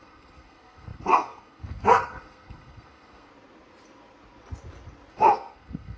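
Young golden retriever giving three short barks: about a second in, again a moment later, and once more near the end. It is excited and eager to be taken out for a walk.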